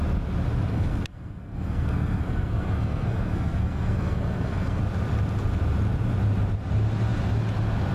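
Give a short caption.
Steady low outdoor rumble of wind on the microphone with vehicle noise underneath.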